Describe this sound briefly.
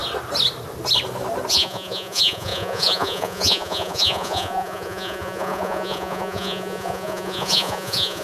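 Outdoor birdsong.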